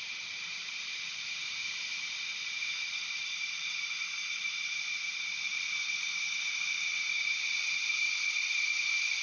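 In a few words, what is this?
jet engine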